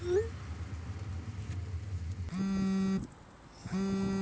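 A short rising text-message chirp, then a mobile phone buzzing with an incoming call: two steady buzzes of under a second each, about a second and a half apart.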